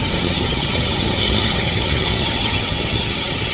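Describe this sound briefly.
Airbus A380-800 taxiing on its four turbofan engines at taxi power.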